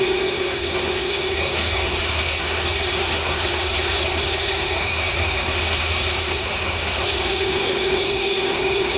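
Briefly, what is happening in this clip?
Rupes LHR 15 random-orbital polisher running steadily with a foam pad working polish into car paint during defect correction. It gives a continuous motor whine over a low hum.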